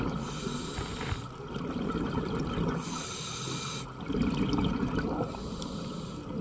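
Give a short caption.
Scuba regulator breathing heard underwater.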